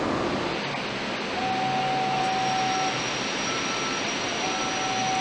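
Steady shipyard machinery noise with a low hum, broken by a repeating warning alarm: a long steady tone of about a second and a half, sounding twice about three seconds apart, with shorter higher beeps in between.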